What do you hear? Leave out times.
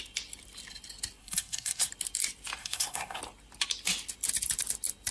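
Dry bar soap being cut with a snap-off utility knife blade: an irregular run of crisp, crunchy cracks and clicks as slivers and chunks of soap break off.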